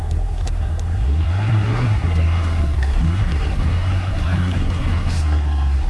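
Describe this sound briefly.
Classic Lada Zhiguli's four-cylinder engine, heard from inside the cabin, pulling hard on a loose snowy track.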